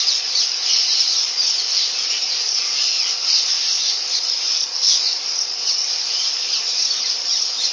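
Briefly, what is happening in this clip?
Indian ringneck parakeet chattering steadily in high notes.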